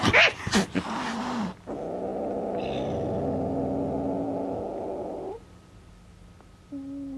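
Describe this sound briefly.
Kittens mewing.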